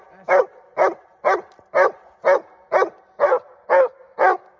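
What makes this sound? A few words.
dog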